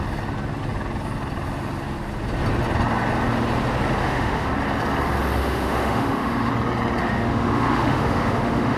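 Cars driving past on a street, a steady rush of engine and tyre noise that gets louder about two and a half seconds in.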